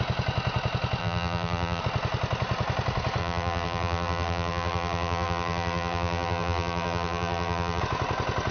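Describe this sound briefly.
Kamco power tiller's single-cylinder diesel engine running steadily under load, with a fast, even beat of firing strokes, as its cage wheels and rotary tiller churn through wet paddy mud.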